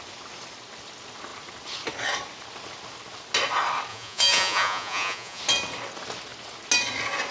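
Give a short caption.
Metal spoon stirring a simmering stew of chicken wings and acorn squash chunks in a dark pan.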